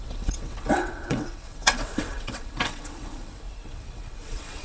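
An old rotary-dial telephone being handled: about six separate, irregular clicks and knocks over the first three seconds, then quieter.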